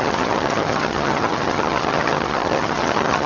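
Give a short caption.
Steady rain falling on a canvas tent, heard from inside, with a constant dense patter and scattered single drops.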